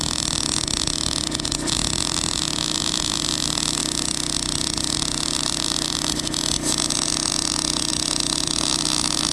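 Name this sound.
welding arc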